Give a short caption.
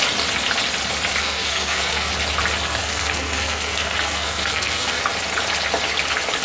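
Paneer cubes deep-frying in hot oil in an iron kadai: a steady sizzling hiss dotted with many small crackles and pops.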